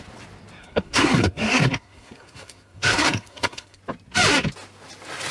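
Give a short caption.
Cordless drill-driver driving screws into a wall bracket in five short bursts, its motor pitch bending as each screw tightens.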